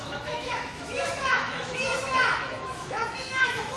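Young teenage rugby players shouting and calling to each other on the pitch: several high-pitched shouts, about one a second, with no clear words.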